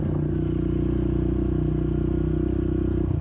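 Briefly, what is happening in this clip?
Kawasaki KLX pit bike's small four-stroke single-cylinder engine running steadily under throttle, heard up close from the rider's seat.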